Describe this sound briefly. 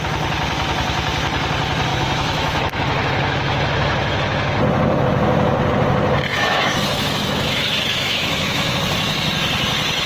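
A stationary engine running steadily, driving a circular saw bench whose blade is ripping lengthwise through a teak log.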